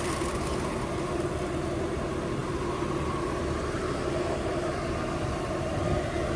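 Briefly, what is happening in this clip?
Tractor diesel engine running steadily at idle.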